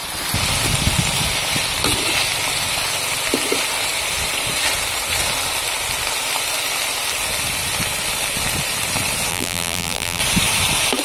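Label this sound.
spatula and wok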